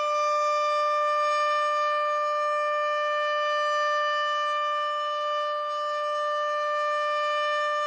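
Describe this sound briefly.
ASC OM-120 omnidirectional mechanical outdoor warning siren, its 7.5 HP motor spinning a 9-port chopper, sounding a loud, steady single-pitch tone at full speed.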